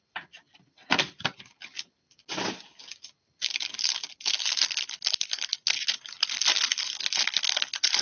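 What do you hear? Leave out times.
Crisp clicks and taps as a trading-card box is handled and opened.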